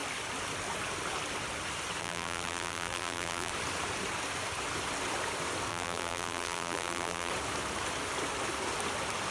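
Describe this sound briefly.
Shallow rocky creek flowing and babbling steadily.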